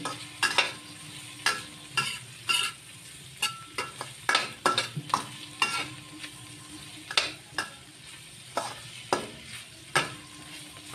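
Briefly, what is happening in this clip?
Strips of pork fat with chopped onion and garlic sizzling steadily in a stainless steel wok.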